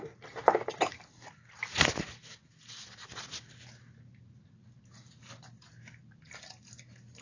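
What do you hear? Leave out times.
Pit bull–type dog licking and chewing at its food bowl.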